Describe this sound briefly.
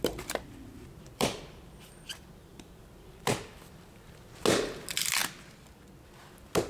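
Hatchet chopping and splitting short firewood rounds.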